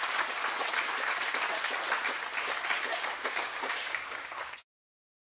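Congregation applauding: many people clapping steadily together, cut off suddenly near the end.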